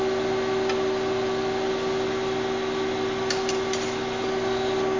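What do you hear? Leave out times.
AC TIG welding arc on aluminum, a steady electric buzz with a hiss that starts and stops several times as the arc is struck and broken.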